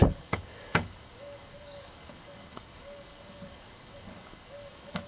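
A short voice-like cry with a falling pitch, then two light knocks as the figure is pushed into the small glass, then faint background with a few soft ticks.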